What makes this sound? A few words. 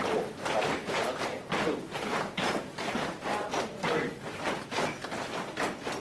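footsteps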